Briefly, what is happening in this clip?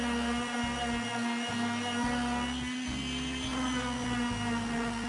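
Electric square-pad palm sander running steadily while sanding a wooden board: a constant motor hum and whine, dipping slightly in pitch as it is pressed and moved.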